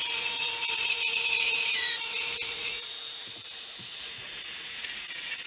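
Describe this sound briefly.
Dremel rotary tool with a small drill bit running at high speed, a steady motor whine with scratchy rasping as the bit cuts into a foam taxidermy form.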